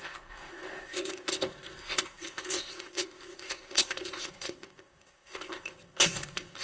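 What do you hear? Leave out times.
Metal clinking and rattling as a band clamp is fitted and tightened around a new exhaust brake on the turbocharger outlet, with a hand tool working the clamp bolt. There are irregular sharp clicks, some in quick runs, over a faint steady hum.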